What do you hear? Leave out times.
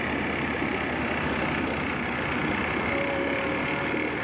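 Small outboard motor running steadily, its propeller turning in a drum of water and churning it, on a test run of the engine out of the water.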